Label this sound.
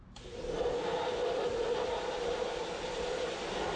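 pressure washer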